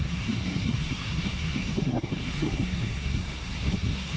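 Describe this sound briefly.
The Cessna Citation CJ2+'s twin Williams FJ44 turbofans idling, a steady high whine over a low rumble.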